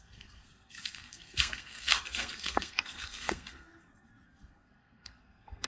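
Football trading cards being slid across and flicked against one another in the hand: a dry rustling and scraping of card stock for about three seconds, then a few light clicks near the end.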